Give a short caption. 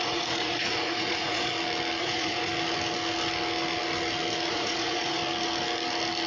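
Corded electric pet clippers running steadily, a constant motor hum with blade buzz as they shave a dog's coat.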